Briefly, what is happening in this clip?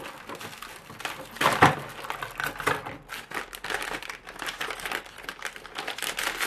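Plastic packaging being handled: clear plastic bags crinkling, with irregular clicks and taps of small plastic parts against a thin vacuum-formed plastic tray.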